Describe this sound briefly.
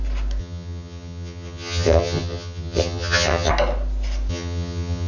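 Light handling sounds as thin antenna radial wires are measured against a ruler and snipped to length: a few short clicks and rustles over a steady low electrical hum.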